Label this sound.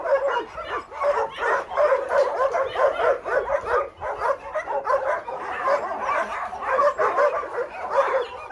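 dog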